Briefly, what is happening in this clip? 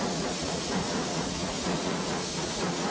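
Steam locomotive cab on the move: a steady hiss of steam over the continuous running noise of the engine and wheels.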